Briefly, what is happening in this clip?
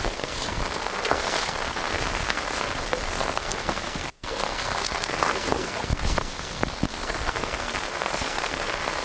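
Heavy rain falling steadily on a lake.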